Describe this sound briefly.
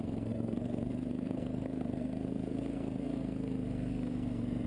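KTM 1190 Adventure R's V-twin engine running under steady throttle as the bike climbs loose gravel, with wind rumble on the helmet microphone.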